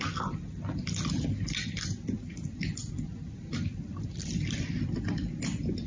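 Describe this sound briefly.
A person chewing sticky sweet potato close to the microphone.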